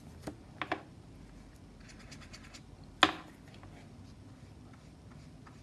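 Small taps and clicks from a watercolour brush and hands at a metal mixing palette: a few light clicks near the start and one sharper knock with a short ring about three seconds in, with faint scratching of the brush between them. Otherwise near silence.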